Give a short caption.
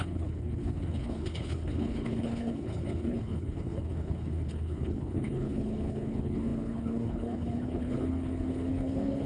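Holden V8 race car engine under hard acceleration, heard from inside the cabin.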